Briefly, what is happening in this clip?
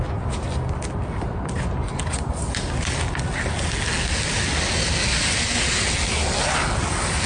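Hands and a felt-edged squeegee working a vinyl decal on a truck's bed side: scattered light taps and rubs.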